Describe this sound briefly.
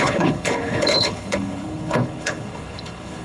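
Scattered small clicks and taps, about eight irregular ones, as hands work the fabric and parts at a Janome sewing machine that has just stopped stitching.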